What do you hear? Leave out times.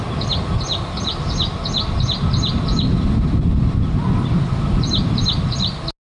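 Passenger train running past on the tracks, coaches rumbling with clickety-clack.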